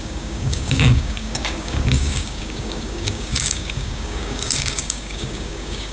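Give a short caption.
Wooden pencil being turned in a small handheld plastic blade sharpener.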